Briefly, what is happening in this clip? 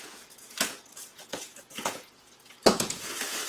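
Plastic wrapping and cardboard packing around a boxed football helmet crinkling, rustling and tearing as it is pulled open, with scattered clicks.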